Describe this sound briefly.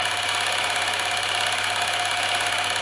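Steady mechanical whirring hum, like a small motor running at a constant speed, unchanging throughout.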